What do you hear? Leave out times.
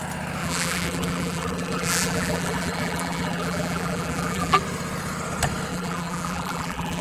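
Wood-Mizer LT15 Go sawmill's engine running steadily, with a few sharp knocks and clanks.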